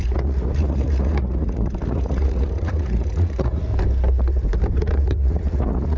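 Wind buffeting the microphone as a cyclocross bike is ridden at race speed, with a heavy low rumble and many short rattles and clicks from the bike over rough ground.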